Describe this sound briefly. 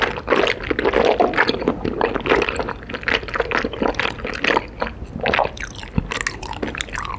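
Close-miked mouth sounds of someone chewing soft, sticky food: continuous irregular wet smacks and clicks.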